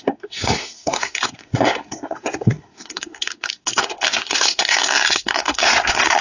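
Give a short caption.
A cardboard hobby box opened by hand and a foil trading-card pack wrapper torn open and crinkled. The sound comes as repeated bursts of rustling with short pauses, plus a few sharp crackles.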